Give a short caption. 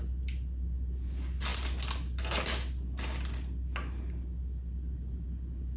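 Kitchen handling sounds as butter is trimmed and added to reach its weight on a scale.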